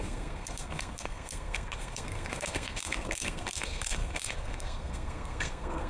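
Irregular small clicks and taps of hard plastic being handled: the pieces of a motorhome door retaining catch and a small tube of silicone sealant worked together in the hands as the catch is sealed and slotted together. The clicks come thickest about two and a half to four seconds in.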